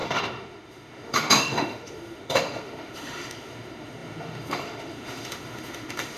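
Metal spoon and chopsticks clinking against black earthenware samgyetang pots and side-dish plates while eating: a few sharp clinks in the first three seconds, then lighter taps.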